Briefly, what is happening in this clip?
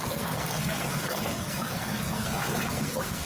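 Small river's water trickling and running steadily, with faint scattered clicks.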